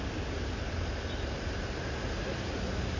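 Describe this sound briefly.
Steady low rumble of a bus's engine and road noise, heard from inside the moving bus.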